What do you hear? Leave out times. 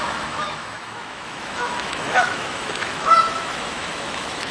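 Canada goose honking.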